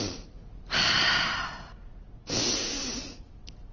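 A woman takes slow, deep breaths close into a handheld microphone as a guided breathing exercise. Each breath lasts about a second with a short pause between: one ends about half a second in, two full breaths follow, and another begins right at the end.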